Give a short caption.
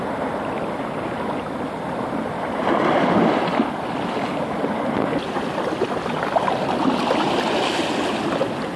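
Small sea waves washing in and breaking on a sandy beach: a steady wash with louder surges as each wave breaks.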